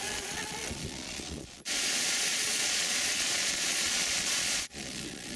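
Water rushing through a channel beneath a steel grating: a loud, steady hiss that comes in suddenly about one and a half seconds in and stops abruptly about three seconds later. Before and after it, wind noise on the microphone.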